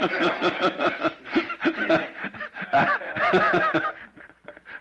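Live audience laughing at a joke, several voices chuckling together and dying away about four seconds in.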